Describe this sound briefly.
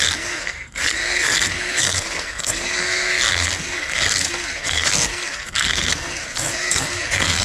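Handheld electric fish scaler running against the scales of a large sheepshead: a steady high motor whine with a rattling, scraping rasp.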